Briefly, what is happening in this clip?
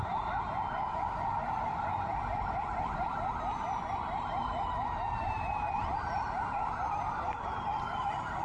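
Sirens of a convoy of police cars sounding together: many fast-warbling wails overlapping into one dense, steady wall of sound.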